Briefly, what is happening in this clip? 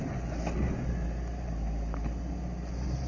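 A four-wheel drive's engine running steadily under load as it crawls up a rutted dirt-and-rock climb, tyres scrabbling and stones knocking.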